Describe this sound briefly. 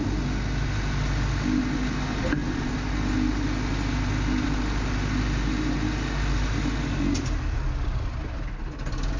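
Massey Ferguson MF50E backhoe's Perkins diesel engine running loud and steady, its pitch rising and falling with load as the machine works along a gravel driveway.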